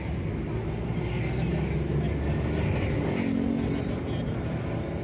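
Engine and road noise of a moving vehicle heard from inside its cabin, a steady low rumble, with a louder engine hum swelling about three and a half seconds in.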